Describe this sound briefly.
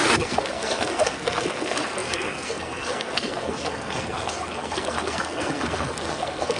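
Shallow creek rushing over a stony bed, a steady rush of water.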